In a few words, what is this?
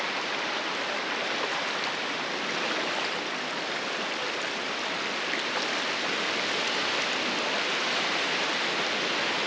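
wind and surf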